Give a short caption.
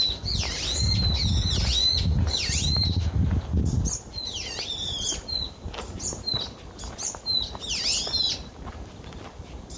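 Songbirds singing, a run of quick chirping calls that sweep up and down in pitch and repeat throughout.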